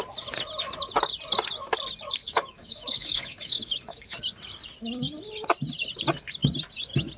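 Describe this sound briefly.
Chicks peeping in a busy chatter of high, falling chirps.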